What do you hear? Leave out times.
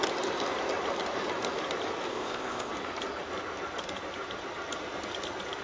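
G-scale model passenger cars rolling along plastic-tied garden-railway track.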